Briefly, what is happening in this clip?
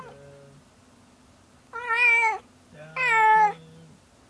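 A domestic cat left home alone, meowing repeatedly: four clear meows, with a fainter one between the last two.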